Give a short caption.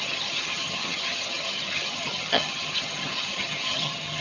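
Pork steaks sizzling steadily as they fry in oil in a pot, with a few light knocks from handling the pot and tongs.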